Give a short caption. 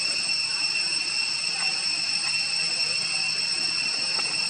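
Steady, high-pitched, unbroken drone of an insect chorus in forest.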